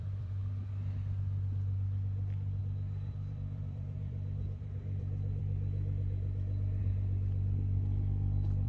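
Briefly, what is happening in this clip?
Nissan GT-R R35's twin-turbo V6 idling steadily, a deep, even engine note.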